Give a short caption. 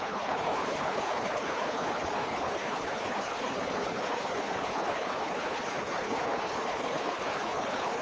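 Torrential rain pouring steadily onto standing floodwater, a constant even hiss that never lets up.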